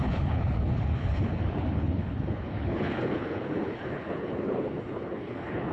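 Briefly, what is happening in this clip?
Boeing 737-900 jet engines (CFM56-7B turbofans) at takeoff power on the takeoff roll. A high fan whine comes first.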